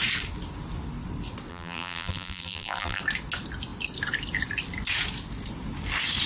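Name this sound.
dripping water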